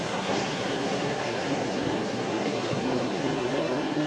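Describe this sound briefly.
Metro train's traction motors whining as it pulls away.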